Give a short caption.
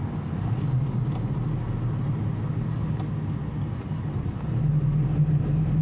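Delivery truck's engine and road noise heard from inside the cab while driving in town traffic.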